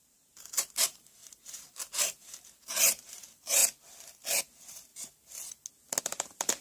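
Knife blade cutting through the taped seams of a cardboard mailer box in a series of short scraping strokes. Near the end comes a quick run of clicks and taps, then a steady cardboard rustle as the lid flaps are lifted open.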